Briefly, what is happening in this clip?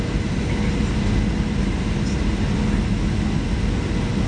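Steady cabin noise inside a Boeing 737-700 on approach: its CFM56-7B jet engines and airflow making a low, even drone with a faint steady hum through it.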